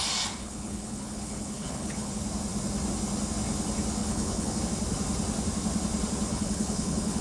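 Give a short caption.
Freight train boxcars rolling past: a steady rumbling drone of wheels on rail with a fast flutter.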